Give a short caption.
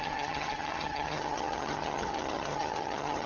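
Home electric sewing machine stitching fabric in one continuous run at a steady speed: a fast, even patter of needle strokes over a steady motor hum.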